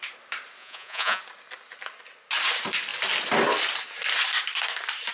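A few light clicks and rustles, then from about two and a half seconds in, loud, continuous crinkling of plastic food packaging being handled.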